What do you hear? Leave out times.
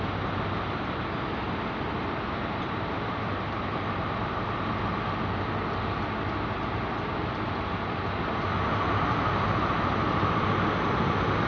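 Trains standing at the platform running at idle, among them an LNER HST Class 43 diesel power car, making a steady, even din.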